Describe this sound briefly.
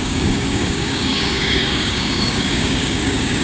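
Pendolino ED250 electric multiple unit pulling away and rolling past close by.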